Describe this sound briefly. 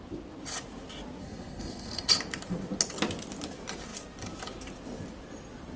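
Scissors snipping into a sheet of card, cutting out triangles: a string of irregular sharp snips.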